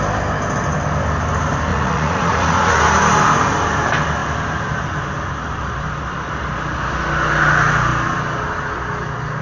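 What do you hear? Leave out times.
Passing motor traffic: engines running steadily.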